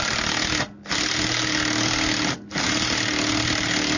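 Power tool running down the nut on a repaired, welded turbocharger band clamp, in three runs with brief pauses between them and a steady hum under the noise.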